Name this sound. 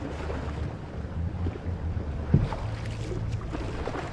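wind and water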